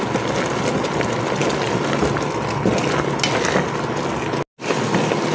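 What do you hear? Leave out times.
Peanuts in sugar syrup boiling hard in a thick pressure-cooker pot over a high flame, stirred with a wooden spoon: a steady bubbling hiss with a few light clicks from the spoon and nuts.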